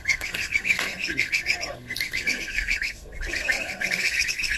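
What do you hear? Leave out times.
A few domestic white geese honking over and over, rapid calls following one another with only brief pauses.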